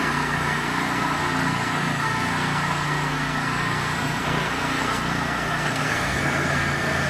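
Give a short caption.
Engine-driven thawing equipment running steadily: the hot-water pressure washer and vacuum tank system powering the ThawHead.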